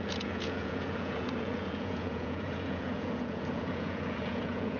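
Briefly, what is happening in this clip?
Ship engines running, a steady low drone with a constant hum underneath.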